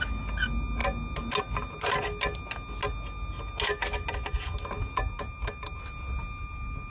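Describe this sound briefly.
Irregular metallic clicks, taps and clinks of a diesel injector fuel pipe and its union fittings being handled and worked loose.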